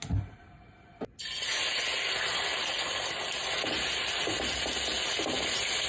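A few sharp clicks and a knock, then, about a second in, marinated sliced sirloin steak going into hot oil in a stainless steel wok starts sizzling loudly and steadily. Light clacks of tongs turning the meat come through the sizzle near the end.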